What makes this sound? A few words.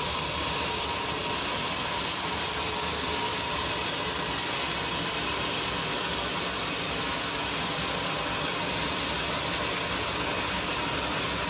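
sawmill saw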